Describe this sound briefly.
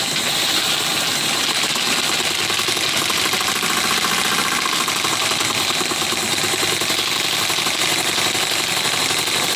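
Stuart 10H single-cylinder horizontal model steam engine running fast and steadily, a rapid even beat of exhaust and motion over a steady hiss of steam.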